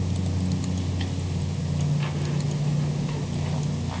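Steady low room hum with a few faint, irregular ticks and clicks.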